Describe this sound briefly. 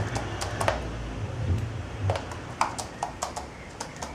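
Common wood pigeon's claws clicking and tapping irregularly on a laminate floor as it walks and pecks at crumbs. A low rumble comes and goes behind it.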